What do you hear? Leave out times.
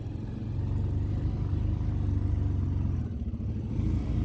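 Motorcycle engine running under load as it rides up a loose dirt track, a steady low drone that swells and dips with the throttle.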